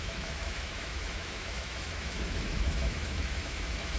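Steady rain falling hard, with a low rumble of thunder underneath that swells a little midway.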